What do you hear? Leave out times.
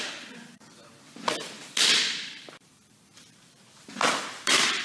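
Softballs smacking into a catcher's mitt over a run of pitches.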